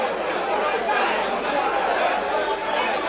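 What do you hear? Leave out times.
Football stadium crowd: a dense, steady babble of many voices chattering and calling out, with no single voice standing out.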